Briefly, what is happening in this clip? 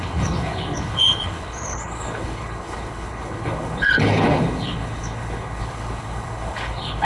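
Keys jingling and a lock clicking open on a steel garage door.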